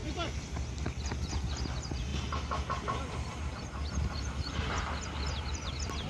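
Open-air cricket-ground ambience: faint distant voices of players over a steady low rumble, with scattered light clicks and brief high chirps near the end.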